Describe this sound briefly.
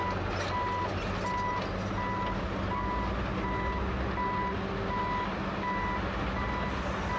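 Rigid-frame off-highway dump truck reversing.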